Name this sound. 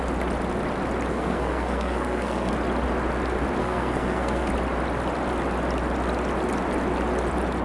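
ambience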